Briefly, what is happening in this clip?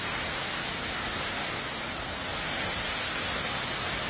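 Category 4 hurricane wind and heavy, wind-driven rain.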